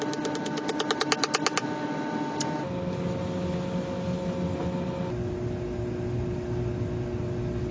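Benchtop milling machine's motor humming steadily. A fast, even run of sharp clicks, about eight a second, lasts the first two seconds, with one more click a little later; the hum shifts in pitch twice.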